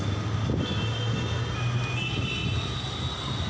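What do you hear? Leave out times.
Busy city road traffic: engines running.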